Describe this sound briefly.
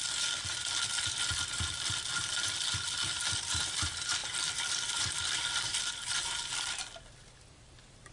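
A spoon stirring ice cubes in an iced coffee drink in a tall glass: ice clinking and rattling against the glass, with the liquid sloshing.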